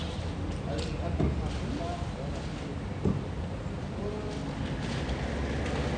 Koloniestraße, Berlin, Deutschland - Koloniestraße, Berlin - hammering and flame-cutter on the scrapyard, passers-by
Koloniestraße, Berlin - hammering and flame-cutter on the scrapyard, passers-by. Some use this narrow path as a shortcut between Koloniestraße and Holzstraße. Besides the workers on the scrapyard you can also hear some men being picked up from the nearby mosque after the mass.
[I used the Hi-MD-recorder Sony MZ-NH900 with external microphone Beyerdynamic MCE 82]
Koloniestraße, Berlin - Hämmern und Schweißen auf dem Schrottplatz, Passanten. Manche benutzen diesen schmalen Weg als Abkürzung zwischen der Kolonie- und der Holzstraße. Abgesehen von den Arbeitern auf dem Schrottplatz kann man auch einige der Männer hören, die sich vor der nahen Moschee abholen lassen, nachdem die Messe gerade zuende ist.
[Aufgenommen mit Hi-MD-recorder Sony MZ-NH900 und externem Mikrophon Beyerdynamic MCE 82]
Berlin, Germany, 12 October